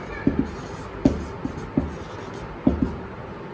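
Marker pen writing on a whiteboard: a string of short, sharp strokes and taps as words are written out.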